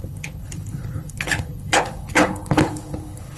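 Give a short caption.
Wood fire crackling in a small wood stove: scattered sharp pops and ticks.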